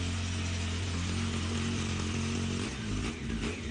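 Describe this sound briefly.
A Yamaha sport motorcycle's engine running loudly at a steady idle just after starting.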